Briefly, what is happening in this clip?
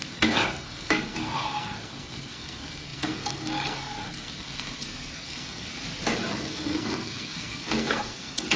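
Flattened rice (chira) and vegetables sizzling in a frying pan as they are stirred and tossed with a spatula, the spatula scraping and knocking against the pan at irregular intervals.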